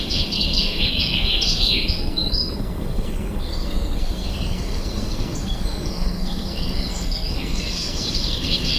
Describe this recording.
Soundfield microphone stereo decode. Birds, Tractor.